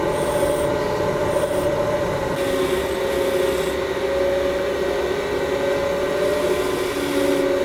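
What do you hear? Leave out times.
Bench grinder running steadily with a wire wheel, as the parts of an old Stanley Bedrock No. 608 hand plane are held against it to clean them: first the steel plane iron.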